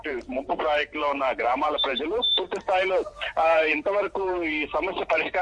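Speech over a telephone line, thin and cut off in the highs, running without a break; a short high beep sounds twice about one and a half seconds in.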